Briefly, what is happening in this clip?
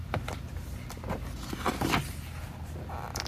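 A book page being turned and pressed flat by hand.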